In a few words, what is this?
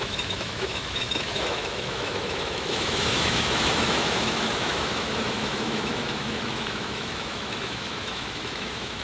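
fountain water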